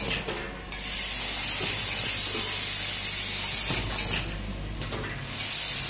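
Vibratory bowl feeder running with a steady hum, metal screws and nails clinking as they rattle along its feed track. A loud hiss of air starts about a second in and lasts about three seconds, and a shorter hiss comes near the end.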